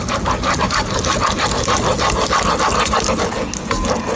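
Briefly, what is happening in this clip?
Silicone-coated whisk stirring a thick butter, flour and milk sauce in a nonstick pot.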